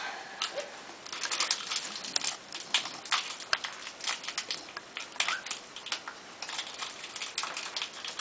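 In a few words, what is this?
plastic bag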